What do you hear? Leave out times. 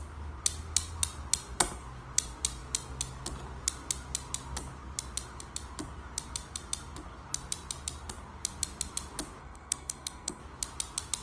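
Small blue pool tiles tapped against each other in patterns.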